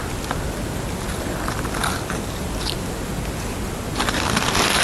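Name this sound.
leaf litter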